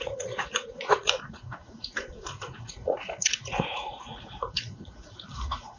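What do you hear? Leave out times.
Close-miked chewing and mouth sounds of someone eating rice and soft braised kimchi, with sharp clicks of a wooden spoon and chopsticks against wooden bowls.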